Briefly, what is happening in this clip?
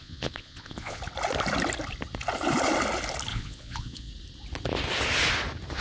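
Hooked rohu thrashing at the water's surface as it is played on a rod, in repeated bursts of splashing with a few sharp slaps.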